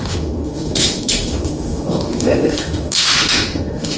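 Hook-and-loop (Velcro) fastener being pulled apart, a short rasping rip about three seconds in, after a few lighter rustles of tulle being handled.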